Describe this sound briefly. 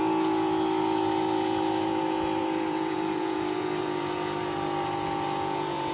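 Bosch inverter heat pump's variable-speed compressor running in defrost with the outdoor fan stopped: a steady hum whose pitch and loudness slowly ease down as the compressor ramps back down.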